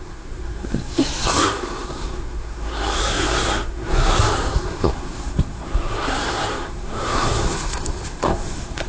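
Several heavy breaths close to the microphone, a few seconds apart. In the last few seconds come a few sharp clicks, a plastic earbud being handled and pressed on the desk.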